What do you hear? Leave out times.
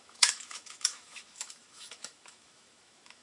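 Clear plastic packaging of a laptop RAM stick being handled and opened by hand: irregular crinkling and sharp plastic clicks.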